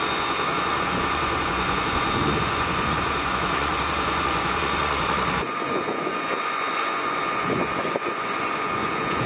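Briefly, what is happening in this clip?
Fire engine running at the scene.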